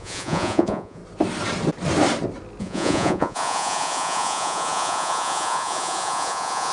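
Wooden knocks and rubbing as the bureau's drawers are handled. About halfway through, a Kärcher WD 6 shop vacuum comes in abruptly with a steady rushing hiss as its nozzle cleans dust out of the cabinet.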